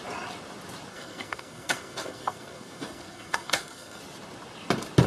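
Scattered clicks and knocks of an old Wright gas-powered reciprocating saw being lifted and turned over on a wooden workbench. A heavier thump about five seconds in as it is set back down.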